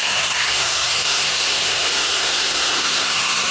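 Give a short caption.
Electric jigsaw running steadily as it cuts through a sheet of expanded polystyrene foam, with a high motor whine.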